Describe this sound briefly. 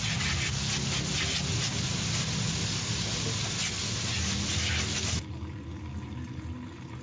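Water gushing hard out of an opened plastic tap on a PVC pipe and splashing onto the ground, a steady loud hiss.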